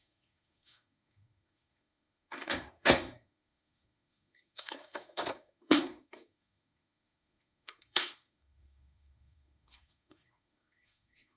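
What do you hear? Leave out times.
Oster four-cup drip coffee maker.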